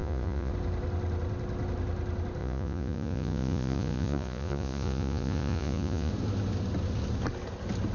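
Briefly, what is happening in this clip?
Quad bike (ATV) engines running under load, the engine note rising and falling as the throttle is worked over rough ground.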